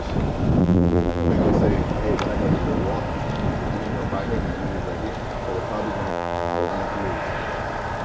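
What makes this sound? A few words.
police radio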